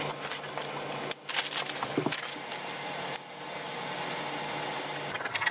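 Paper pattern sheets and plush fabric rustling and scraping as they are handled and marked on a cutting table, over a steady low hum. Near the end, a run of quick snips as scissors start cutting the fabric.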